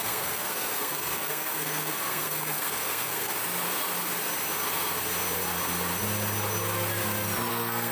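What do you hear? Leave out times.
Metal lathe running, turning a large metal bearing ring clamped in a four-jaw chuck while the cutting tool scrapes across the spinning metal.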